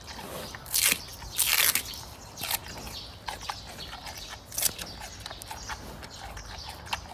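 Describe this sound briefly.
Giant panda chewing a bamboo shoot: irregular crunches and snaps of the fibrous shoot between its teeth.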